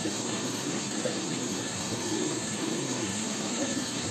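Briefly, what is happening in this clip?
Chicken and meat pieces sizzling steadily in a non-stick wok over a gas flame, cooking without oil and letting off steam.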